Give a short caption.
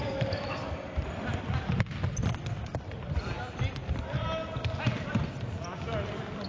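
Indoor soccer game on a hardwood court: the ball being kicked and bouncing off the wooden floor again and again, with players' running feet and their shouts and calls, all echoing in a large hall.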